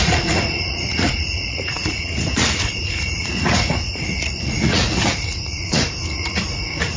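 Sheet-metal skirting around the base of a building banging sharply about five times at irregular intervals, as a trapped animal underneath pushes against it. Crickets chirp steadily throughout.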